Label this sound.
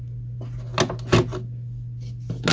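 ink cartridge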